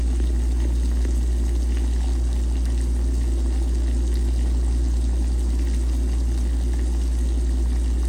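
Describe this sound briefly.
Water at a rolling boil in a pot on a gas stove: steady bubbling over a continuous low rumble.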